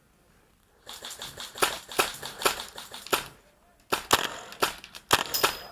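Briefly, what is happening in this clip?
Airsoft rifles firing single shots.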